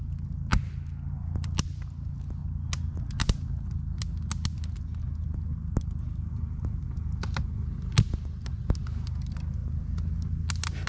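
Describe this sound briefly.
Campfire of split logs burning, crackling with many sharp, irregular pops and snaps over a steady low rumble.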